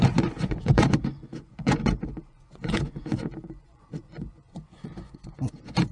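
Irregular knocks, clicks and scrapes of a plastic accelerator pedal assembly being handled and pushed onto its metal mounting bracket, with the sharpest knock near the end.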